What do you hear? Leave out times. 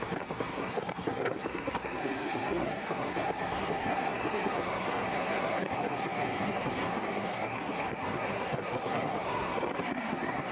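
Lightning electric car's motor whining at speed over wind and road noise, with no engine sound.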